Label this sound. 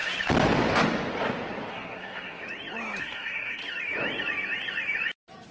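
siren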